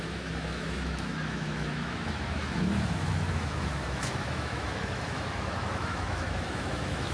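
Street traffic: a motor vehicle's engine running close by over a low, steady rumble, getting a little louder about two and a half seconds in.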